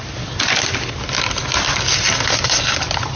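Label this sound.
plastic bag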